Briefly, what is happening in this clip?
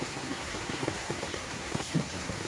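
Heavy rain falling steadily, with scattered drop ticks, mixed with floodwater running across a dirt road; the rush grows slightly louder.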